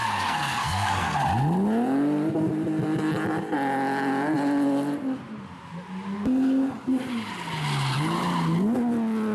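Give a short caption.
Competition car engine revving hard, its pitch repeatedly climbing and dropping away, with tyre squeal and skidding.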